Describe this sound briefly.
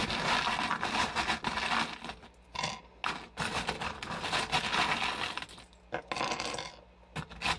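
A handful of small metal charms jingling and clinking as a hand rummages through a wooden box of them and spills them out, in repeated bursts with short pauses between.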